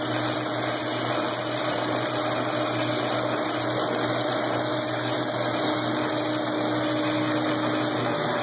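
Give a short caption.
Flexographic label printing press running at speed: a steady whir of rollers and moving web, with a faint hum.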